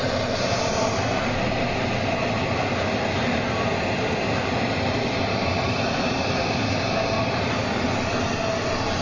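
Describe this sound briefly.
Steady, loud hiss of test noise played through a car audio system's speakers while the system is measured and tuned for its crossover points and EQ.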